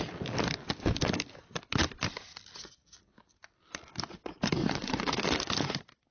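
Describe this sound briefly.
Scratchy rustling, scraping and small clicks from hands working plastic miniature parts, in bursts with short pauses.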